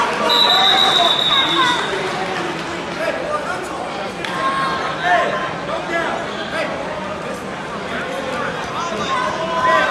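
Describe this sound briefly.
Coaches and spectators shouting and calling out over one another in a large echoing gym during a wrestling bout.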